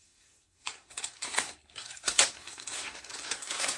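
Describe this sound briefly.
Plastic bags crinkling and rustling as they are handled.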